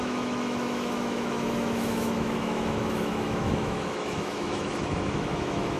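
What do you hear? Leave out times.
Federal Signal Thunderbolt B-series siren winding down after a full-alert test.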